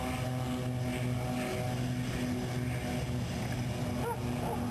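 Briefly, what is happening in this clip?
Aircraft engines running steadily at an airport: a loud, continuous low drone with a hum and overtones.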